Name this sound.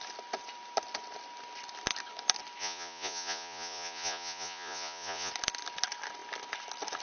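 knife on plastic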